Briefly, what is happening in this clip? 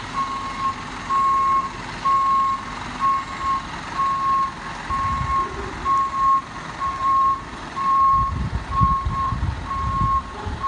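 Garbage truck engine running.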